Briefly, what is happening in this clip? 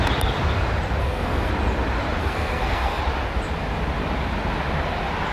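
Jet engines of a Ryanair Boeing 737 on the runway, a broad steady rumble that fades gradually as the airliner rolls away.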